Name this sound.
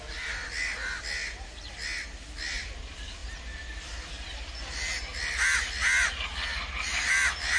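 crow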